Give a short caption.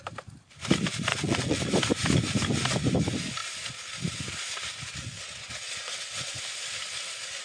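Dirt and gravel rattling and scraping across the wire-mesh screen of a wooden shaker box as it is shaken back and forth, sifting the fines out to leave the rocks. A few scattered knocks come first.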